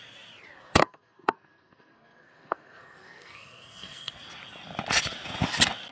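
Handling noise on an action camera mounted on an inflatable tube. Two sharp loud knocks come about half a second in. A rubbing, scraping rush builds in the second half, with more knocks, as a hand works on the camera and its mount.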